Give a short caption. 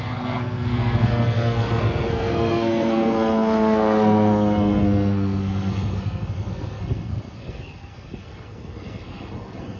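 Crop-dusting airplane's propeller engine passing by.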